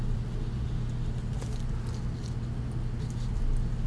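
Rubber case ball gripping and twisting on a watch's screw-down case back to tighten it: faint scattered ticks and rubs of rubber and gloves on the steel case, over a steady low hum.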